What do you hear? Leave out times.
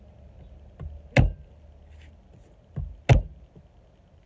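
Garlic cloves pulled apart and set down on a wooden cutting board with faint small clicks.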